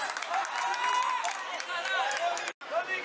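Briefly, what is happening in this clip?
Many voices shouting and calling over each other on a football pitch.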